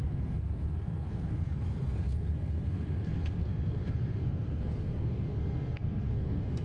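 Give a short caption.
Boeing 777-300ER's GE90 engines at takeoff thrust, heard from inside the cabin during the takeoff roll.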